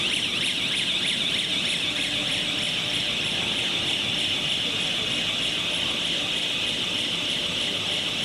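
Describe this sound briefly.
Air bubble film making machine running: a steady high-pitched hiss and whine with a faint, fast, regular ticking, unchanging throughout.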